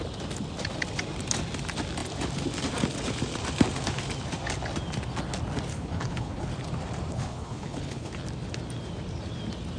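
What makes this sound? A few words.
horse hooves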